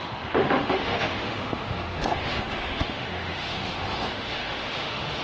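Steady background hum with a few short knocks and handling noises from the fiberglass hood scoop being held and moved.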